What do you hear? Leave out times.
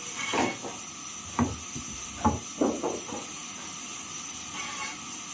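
Large sawmill band saw running with a steady hiss and a constant high whine.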